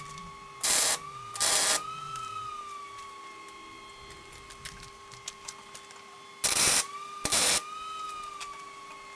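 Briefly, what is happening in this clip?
MIG welder laying tack welds.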